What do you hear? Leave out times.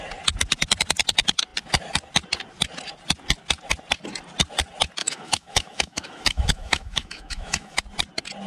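Tip of a Cold Steel SR1 tanto knife's CPM S35VN steel blade stabbed again and again into a stone block.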